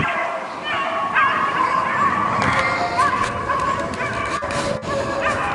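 A pack of beagles baying as they run a rabbit, several dogs' long howling notes overlapping.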